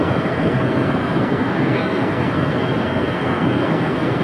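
Large ducted ventilation fan blowers running at full speed: a loud, steady roar of motor and moving air, with a steady whine that drops away about one and a half seconds in.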